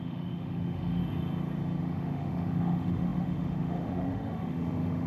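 Steady low mechanical hum running in the background.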